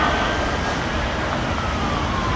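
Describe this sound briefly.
A siren wailing slowly, its single tone rising, falling and rising again in pitch, over a few light clicks.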